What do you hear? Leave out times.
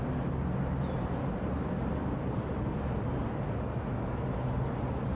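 Steady hum of city road traffic, with a low drone of engines under it.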